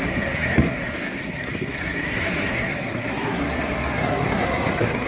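Heavy diesel vehicle engine running steadily, with a single sharp knock about half a second in.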